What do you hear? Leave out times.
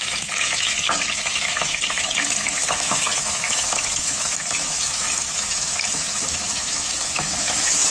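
Whole spices (cumin seeds, dried red chillies, bay leaf, peppercorns) crackling and spluttering in hot oil in a nonstick kadai, stirred with a wooden spatula.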